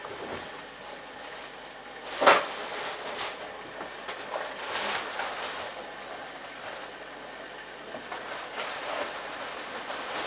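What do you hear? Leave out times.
Bosch Logixx WAS32461GB front-loading washing machine tumbling its load in the rinse of an easy-care cycle. Wet laundry swishes and sloshes in the turning drum.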